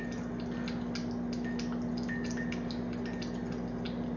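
A cat lapping water from a mug: a quick run of wet tongue flicks, about three a second. It drinks messily and splashes water out of the mug.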